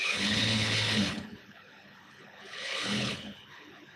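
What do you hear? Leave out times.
Industrial single-needle sewing machine stitching in two short runs.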